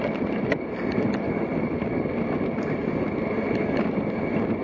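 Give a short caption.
Bicycle being ridden on asphalt, heard from a camera mounted on the bike: a steady rolling hiss with scattered light clicks.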